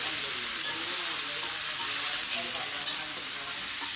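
Chopped ash gourd sizzling in hot oil in a metal wok as it is stirred with a spatula, the spatula clacking against the pan about once a second.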